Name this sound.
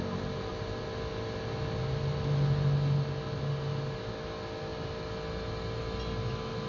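engine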